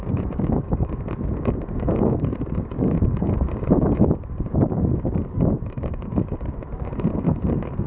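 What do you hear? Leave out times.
Wind buffeting the microphone of a camera carried on a moving bicycle: a continuous, gusty low rumble that rises and falls, with the rolling noise of the ride underneath.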